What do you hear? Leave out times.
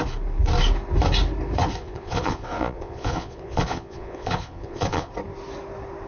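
Kitchen knife slicing long green sweet peppers into rings on a plastic cutting board.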